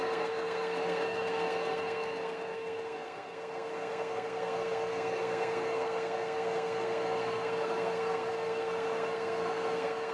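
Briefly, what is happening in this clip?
Horizontal milling machine cutting a V-slot into a soft vise jaw with an angle cutter on its arbor. A steady whine runs over the noise of the cut.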